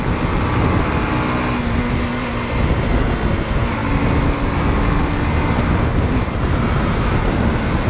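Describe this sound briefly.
Honda Shine 125 motorcycle's single-cylinder engine running steadily at cruising speed, heavily masked by wind rushing over the microphone. A steady engine hum comes through at times.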